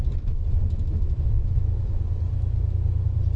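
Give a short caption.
Steady low rumble of a moving bus, engine and road noise heard from inside the cabin.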